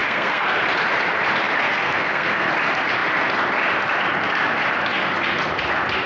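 Audience of seated students applauding, a steady spell of clapping after a prize winner is called.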